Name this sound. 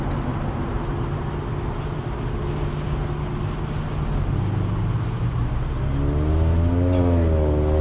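car engine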